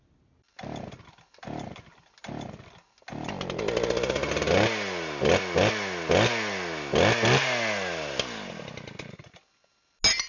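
Small gas engine, chainsaw-like: three short bursts, then it catches and runs, revving up and back down sharply several times before dying away. A short sharp hit comes near the end.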